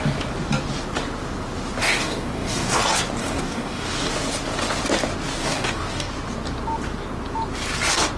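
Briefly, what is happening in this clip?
Mobile phone keypad beeping as a number is dialled.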